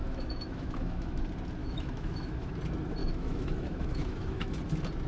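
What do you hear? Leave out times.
Motor vehicle driving on a rough, potholed forest track.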